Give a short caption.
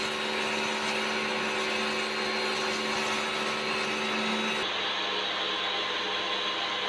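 Yojimbo 1400 W electric pressure washer running.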